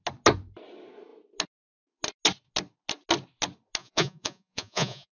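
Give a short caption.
Small magnetic balls snapping together one after another.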